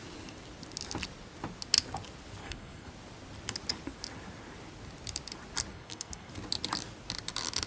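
Small clicks and scrapes of test-lead clips and an oscilloscope probe hook being handled and clipped onto a resistor's leads: a sharp click about one and a half seconds in and a flurry of small clicks in the second half.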